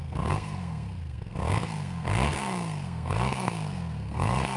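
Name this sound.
motorcycle exhaust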